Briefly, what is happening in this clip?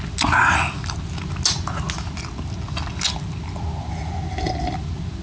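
Close-miked chewing and mouth sounds of a man eating by hand.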